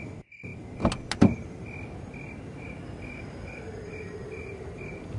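Crickets chirping steadily, about two chirps a second, over a quiet night background. A few faint clicks come about a second in, and a sharper knock sounds near the end.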